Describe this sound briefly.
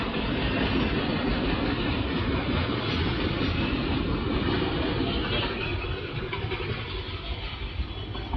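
Freight train of autorack cars rolling past.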